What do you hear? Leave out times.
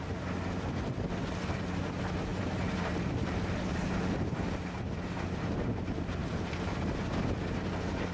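Fabtec belt feeder and grizzly plant running: a steady low machine hum under a constant rushing noise, with wind on the microphone.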